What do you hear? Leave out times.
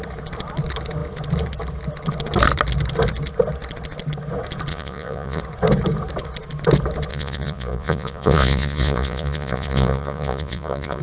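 Six-man outrigger racing canoe moving through open-ocean chop: steady rush and splash of water along the hull with wind buffeting the microphone, broken by irregular sharp knocks and slaps from the hull and paddles.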